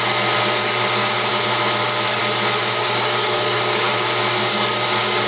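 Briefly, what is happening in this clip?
Metal lathe running steadily with its motor and gear drive whirring while a boring-bar tool cuts internal 24 TPI threads in a titanium tube.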